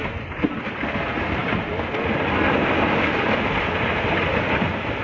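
Rocks and earth tumbling down a hillside in an active landslide: a dense, continuous clatter of many small impacts over a low rumble, growing louder about two seconds in.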